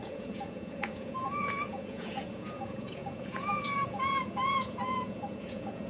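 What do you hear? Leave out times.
Baby long-tailed macaque giving short, high squeaky coo calls.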